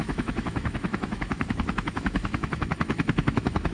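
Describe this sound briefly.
DJI Phantom quadcopter's propellers and motors in flight, picked up by the onboard camera as a steady, fast buzz with wind buffeting.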